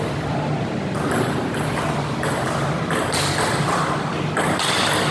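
Table tennis ball being hit back and forth in a rally: quick sharp clicks of ball on paddles and table, about two a second.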